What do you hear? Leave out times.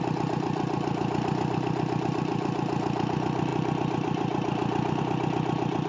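Deutz D2011 L04 four-cylinder diesel engine idling steadily.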